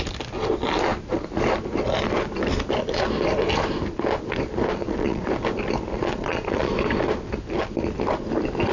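Close-miked bites and chewing of a sugar-coated, deep-fried Korean corn dog: crisp crunches of the fried batter crust, the loudest about a second in, followed by steady crunchy chewing.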